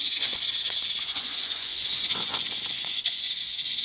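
Steady hiss with a few faint, short rattles and clicks from a small hobby servo moving the 3D-printed plastic carriage plate up and down.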